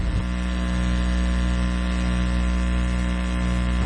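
A loud, steady, low mechanical drone with many even overtones that does not change in pitch.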